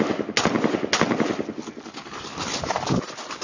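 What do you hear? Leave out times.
Running footsteps crunching on gravel: a quick, uneven series of sharp crunches.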